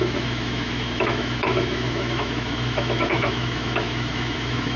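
Scattered light clicks and knocks as a cylindrical sleeve is handled and pushed onto the metal spindle end of a homemade cutter grinder, over a steady low hum.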